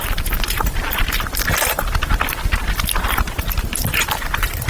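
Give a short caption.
Close-miked ASMR chewing of mutton curry and rice: wet, irregular clicking, smacking and squelching of food being chewed with the mouth full.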